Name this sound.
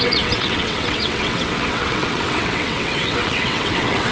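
bird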